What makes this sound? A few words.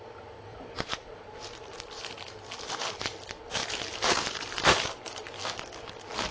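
card pack wrapper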